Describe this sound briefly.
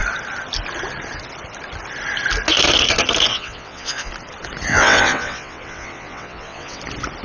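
Fast river water running, with a few loud splashes from a hooked barbel thrashing near the surface. A bird calls briefly now and then.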